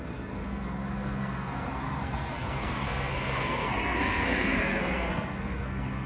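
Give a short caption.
Road traffic: a steady low engine hum.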